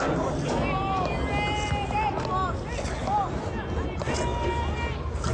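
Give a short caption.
Distant voices of players and spectators calling out at a youth football game, in short scattered shouts over a steady low rumble.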